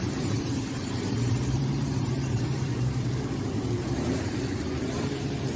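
Vintage open-top jeeps' engines running steadily at low speed: a loud, even low hum.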